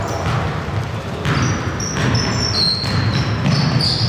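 Basketball game on a hardwood court: a ball bouncing in several thuds, with sneakers squeaking in short, high chirps.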